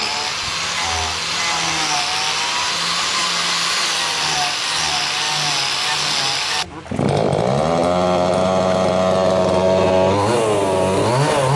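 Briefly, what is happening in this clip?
An angle grinder sanding a wooden slab, running steadily.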